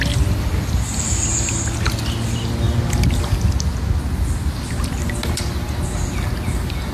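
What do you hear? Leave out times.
A kayak being paddled on a calm river: water trickling and dripping off the paddle, under a steady low rumble on a phone microphone. Birds chirp high and often, and a couple of sharp clicks stand out.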